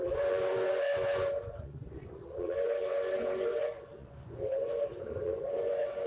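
Steam locomotive Judy K's MD Southern three-chime whistle blowing a series of blasts as the train departs. The first blast lasts about a second and a half, and the next ones come a second or so apart. Steam hiss and a low rumble run underneath.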